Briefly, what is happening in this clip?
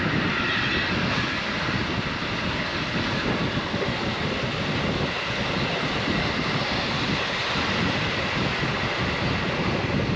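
Steady running noise of the Lucerne–Engelberg Express train under way: a continuous low rumble of wheels on the track, with a faint steady whine above it.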